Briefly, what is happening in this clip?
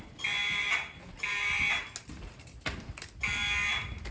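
Mechanical fire alarm horns, the school's Siemens U-HN hallway horn-strobes, blasting in the temporal-3 evacuation pattern.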